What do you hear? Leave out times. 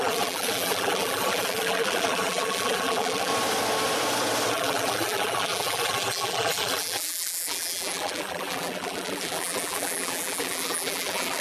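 A diesel freight locomotive runs past at close range, with a steady hum over its rumble.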